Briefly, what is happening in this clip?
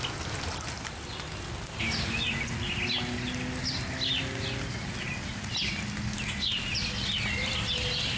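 Steady rainfall.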